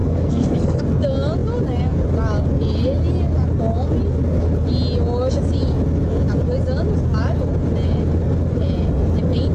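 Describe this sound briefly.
Steady road and engine rumble inside the cabin of a van driving along a highway, under a man's voice talking.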